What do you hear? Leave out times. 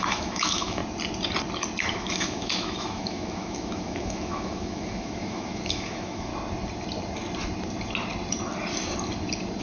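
Crisp pan-fried potato-and-onion pancakes being torn with wooden chopsticks and eaten: scattered crunches and bites, with light clicks of chopsticks on the plate, over a steady low hum.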